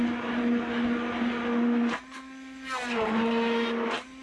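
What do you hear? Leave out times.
Immersion blender running with a steady motor hum, its blade chopping and liquefying chunks of watermelon in a pot.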